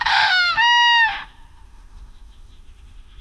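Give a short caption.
Common cranes calling: loud trumpeting calls come in repeated groups of arching notes with short pauses between them.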